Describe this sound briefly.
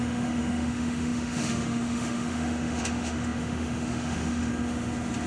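ODB LCT650 leaf vacuum running steadily, its engine and fan drawing in dry leaves, with scattered sharp clicks and rattles as leaves and twigs strike the impeller.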